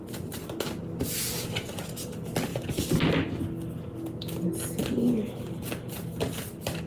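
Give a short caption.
A deck of tarot cards being shuffled by hand: a continuous run of soft flicks and taps as the cards slide and strike.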